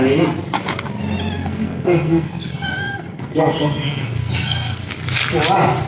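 Kittens meowing repeatedly: about seven short, high-pitched meows spaced roughly a second apart.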